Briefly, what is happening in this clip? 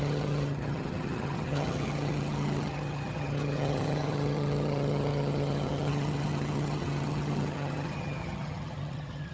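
Triumph Speed Twin 900's parallel-twin engine under way, its pitch climbing again and again with short drops between as it pulls through the gears.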